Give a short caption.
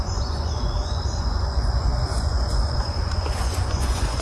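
Outdoor ambience: a steady, high-pitched insect drone over a low rumble.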